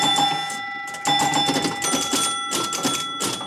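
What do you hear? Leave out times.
Gottlieb 1969 Airport electromechanical pinball machine clattering with rapid relay and coil clicks and ringing chimes.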